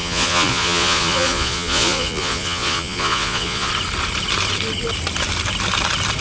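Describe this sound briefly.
Aluminium foil and banana leaf crinkling and rustling in uneven handfuls as a large fish is wrapped up by hand for grilling.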